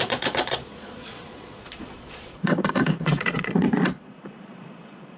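Two runs of rapid light clicking and clattering from hard parts of the feeder being handled: a short run at the start and a louder one about two and a half seconds in.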